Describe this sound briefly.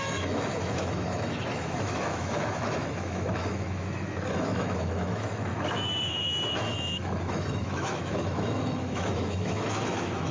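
Diesel engines of Komatsu PC210 excavators running hard during demolition, with the crunch of breaking masonry in a steady loud din.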